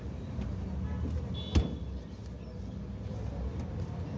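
Steady low rumble of road traffic, with one sharp click a little under two seconds in.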